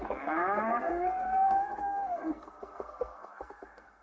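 A yoked ox lowing: one long call that rises, holds, then drops away about two and a half seconds in. It is a thirsty animal's call; the animals are said to want water.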